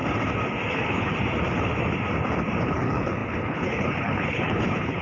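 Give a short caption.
MEMU electric passenger train running at speed, heard at an open carriage doorway: a steady rumble of wheels on the rails mixed with rushing air.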